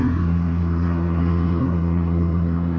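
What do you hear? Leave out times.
An engine running steadily at an even, low pitch.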